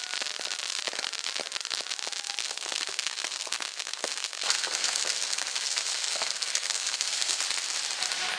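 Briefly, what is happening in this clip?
A string of firecrackers going off in a dense, rapid crackle of many small bangs.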